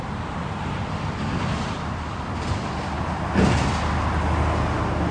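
Outdoor background noise with a steady low rumble of road traffic, a little stronger in the second half, and a brief louder sound about three and a half seconds in.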